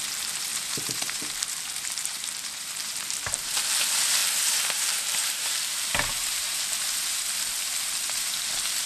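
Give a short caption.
Lamb and green onion pieces sizzling steadily in a nonstick frying pan as they are stir-fried with chopsticks, with an occasional click of the chopsticks against the pan.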